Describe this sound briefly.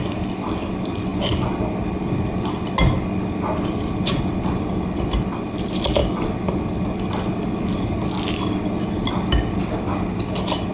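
Crisp pan-fried potato-and-onion pancakes being torn with wooden chopsticks and eaten: scattered crunches and bites, with light clicks of chopsticks on the plate, over a steady low hum.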